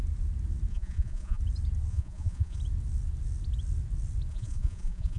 Großziethen, Schönefeld - field ambience
ambience on the open field between Berlin Gropiusstadt and Schönefeld airport. a permanent hum of aircrafts is in the air.
(Sony PCM D50, DPA4060)
28 September, 12:05